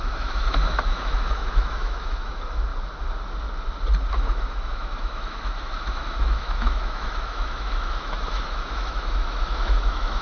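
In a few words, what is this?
river rapids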